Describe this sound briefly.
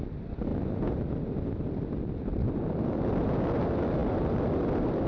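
A motor glider's propeller running under power, recorded from a camera on the aircraft, with heavy wind rushing over the microphone.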